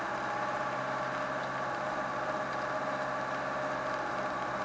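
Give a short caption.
Motorhome engine running steadily on the move, heard from inside the cab, with a few short rattles.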